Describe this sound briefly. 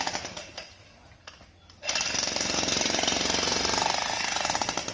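Makita HM1306 electric demolition hammer breaking up concrete, its bit pounding into the slab.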